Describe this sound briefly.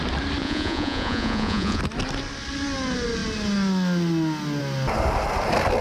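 Racing kart engine heard from onboard.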